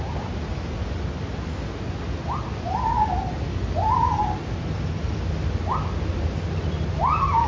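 A series of about five hooting animal calls, each a quick rise then a fall in pitch, starting a couple of seconds in and growing louder near the end, over a steady low background rumble.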